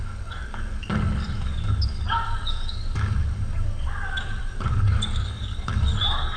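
Volleyball rally in a gymnasium: the ball is struck several times with sharp slaps from hands and forearms, echoing in the hall, while players call out to each other.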